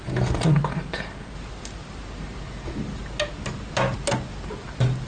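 Rubber loom bands being stretched and snapped onto the plastic pegs of a Rainbow Loom: a handful of short, sharp clicks and ticks, spaced irregularly.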